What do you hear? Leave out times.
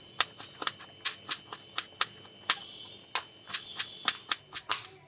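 Kitchen knife chopping carrots on a plastic cutting board.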